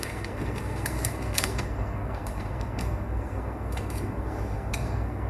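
Palette knife scraping soft paraffin off wax paper and clicking against a white tile: a scatter of light scrapes and clicks over a low steady hum.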